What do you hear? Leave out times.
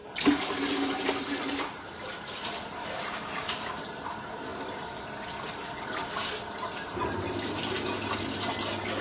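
Kitchen sink tap running while dishes are rinsed, with a few clinks and knocks of crockery.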